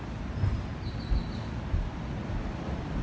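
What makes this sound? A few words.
surf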